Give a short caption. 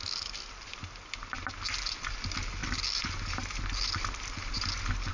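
Bicycle rolling over a bumpy dirt woodland trail: irregular clicks, knocks and rattles from the bike and its tyres over a low rumble.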